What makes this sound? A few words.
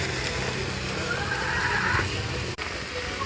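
chicken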